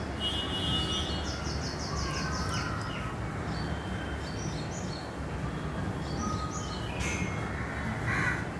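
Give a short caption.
Crows cawing a few times, spread out, with short falling caws, over a steady low background rumble and a scatter of thin, high chirps from small birds.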